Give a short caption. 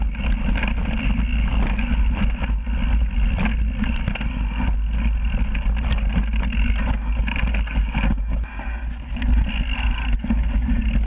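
Mountain bike descending a rocky dirt trail, heard from a rear-facing bike-mounted camera. There is a steady rumble of wind buffeting and knobby tyre noise, with many small clicks and rattles from the bike on rough ground.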